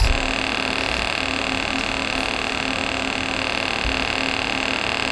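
TIG welding arc on thin-wall mild steel tube, from an Everlast PowerTIG 200DX running in pulse mode: a steady hissing buzz, with a soft knock just after the start.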